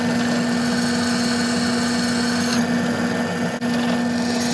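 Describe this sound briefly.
Drill press running, its twist bit boring through a black iron pipe floor flange.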